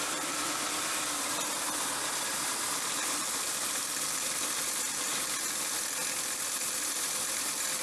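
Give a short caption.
Benchtop belt sander running while a wooden boat rib is pressed against the moving belt, grinding an angle onto the rib.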